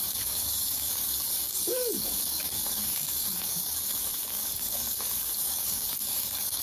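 Polish sausages sizzling in a pan: a steady hiss, with a person's short hummed "mm" about one and a half seconds in.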